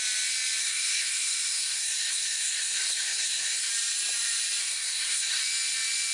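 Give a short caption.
Homemade scroll saw running and cutting wood, a steady mechanical sound with a high-pitched whine.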